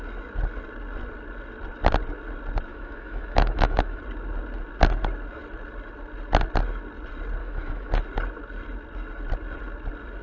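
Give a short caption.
Riding noise of a bicycle heard from a camera on the bike: a steady low rumble of wind and rolling tyres, broken irregularly by sharp clicks and knocks as the bike jolts over the pavement.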